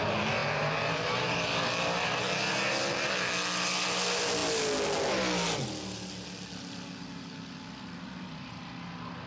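Two gasser drag cars launching side by side and racing down the strip, their engines revving up through the gears. The engine sound is loud for about six seconds, then drops off suddenly, and the engines are heard distant and quieter as the cars run out toward the far end.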